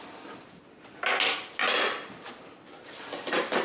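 Cutlery and a plate being handled on a table: two sharp clinks a little over a second in, then lighter knocks near the end.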